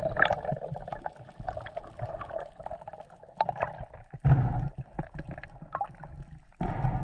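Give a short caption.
Underwater sound picked up by a diver's camera: scattered clicks and snaps over a faint steady tone.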